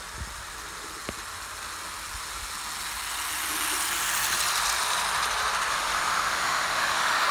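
Model BR 2-8-0 locomotive with eight coaches running on garden-railway track: the steady running noise of its wheels on the rails grows louder from about two and a half seconds in as the train comes close and passes.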